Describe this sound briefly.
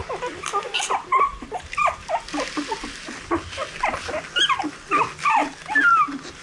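A litter of two-week-old miniature Australian cattle dog puppies whimpering and squeaking, a constant overlapping stream of short high cries, most falling in pitch.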